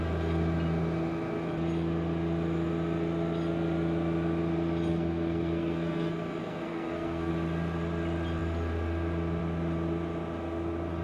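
John Deere subcompact tractor's diesel engine running at a steady speed while towing a core plug aerator across the lawn.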